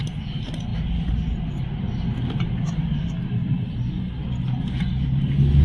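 A motor vehicle engine running steadily in the background as a low hum, growing a little louder toward the end. Faint small clicks come from metal long-nose pliers working on the grass cutter's ignition wiring.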